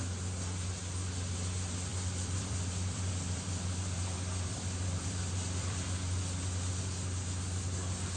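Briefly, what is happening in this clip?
Chicken deep-frying in a commercial fryer, the oil sizzling steadily over a low, steady hum.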